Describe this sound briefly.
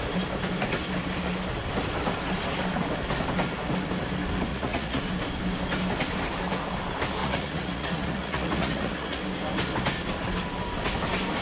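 Passenger train running, heard from on board. The coaches' wheels rumble steadily on the rails with many small clicks and a low hum throughout.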